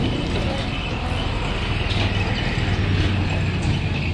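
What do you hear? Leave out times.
Small motorcycle engine running steadily at idle.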